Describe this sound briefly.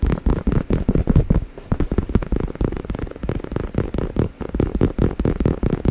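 Fingers tapping and scratching rapidly on a faux-leather neck pillow held right up against the microphone. The result is a dense, unbroken run of soft, dull taps.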